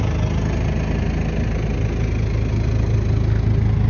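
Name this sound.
diesel engine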